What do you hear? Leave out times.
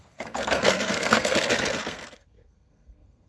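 Rapid clattering of small hard objects in two bursts.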